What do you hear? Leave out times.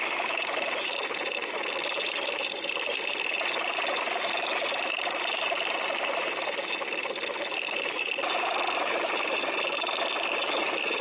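Underwater sound of a camera towed behind a boat at about 8 knots: a steady rush of water past the housing with the boat's engine and propeller whine carried through the water.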